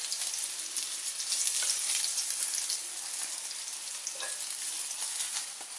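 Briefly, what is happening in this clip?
Breaded catfish fillets frying in hot oil in a cast iron skillet.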